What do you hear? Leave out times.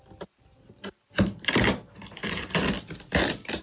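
A cardboard subwoofer box being handled and shifted.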